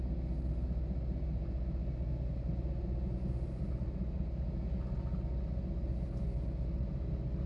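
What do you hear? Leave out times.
Steady low rumble of a passenger train running along the track, heard from inside the carriage.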